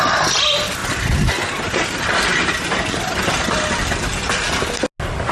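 Bicycle ridden over a bumpy dirt track: steady rattling and rolling noise with scattered clicks and a thump about a second in, mixed with wind and handling noise on the camera microphone. It cuts off suddenly about four and a half seconds in.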